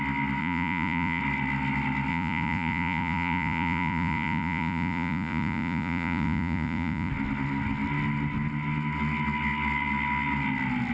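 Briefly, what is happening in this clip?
Tricopter's three electric motors and propellers whining steadily, heard close up from the onboard camera.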